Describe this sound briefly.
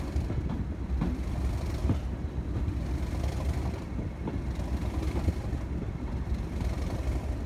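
English Electric Class 37 diesel locomotive.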